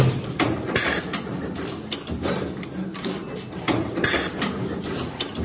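Automatic eight-wire stripping, cutting and twisting machine cycling: its pneumatic heads clack repeatedly, with a short hiss of air about a second in and again a little past four seconds.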